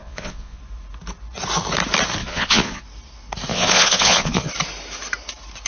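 Plastic snack packaging crinkling and rustling as items are shifted around in a cardboard box, in two bursts about two and four seconds in, followed by a few light knocks near the end.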